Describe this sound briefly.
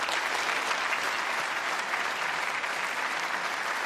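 Large audience applauding: many people clapping, breaking out suddenly and holding steady.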